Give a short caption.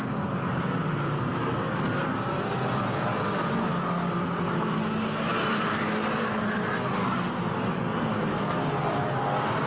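A pack of banger racing cars' engines running hard together, a loud, steady mix of revving engines with no let-up.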